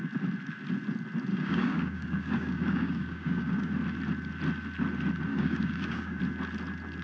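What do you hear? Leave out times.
Strong gusting wind buffeting an outdoor nest-cam microphone.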